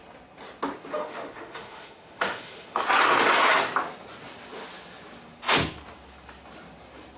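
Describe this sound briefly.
Handling noise as a drop-and-lock laminate plank is slid into place along its tongue-and-groove joint over dimpled plastic underlayment.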